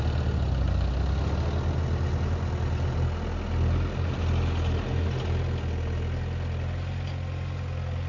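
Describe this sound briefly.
Heavy construction machinery's diesel engine running steadily at a low, even rumble.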